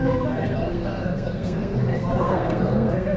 Misraħ ir-Repubblika, Żejtun, Malta - square ambience during procession
Misraħ ir-Repubblika, Zejtun, old men sitting on benches in front of Zejtun Band Club talking, ambience of square during a procession
(SD702, DPA4060)
7 April, ~19:00